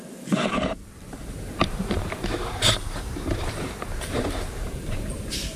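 Movement and handling noise: scattered knocks and clicks over a steady low rumble.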